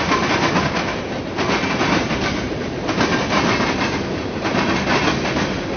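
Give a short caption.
Freight train passing at speed over railroad diamond crossings.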